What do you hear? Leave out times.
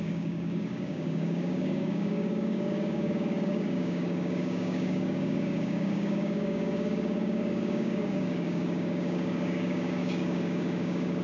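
1956 Ford pickup truck's engine pulling away and accelerating through an automatic transmission.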